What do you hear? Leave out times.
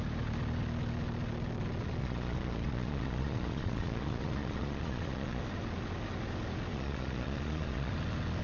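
2014 Honda CBR1000RR's inline-four idling steadily through a TSR slip-on muffler, recorded right at the exhaust outlet. It is loud and slightly distorted by recorder clipping.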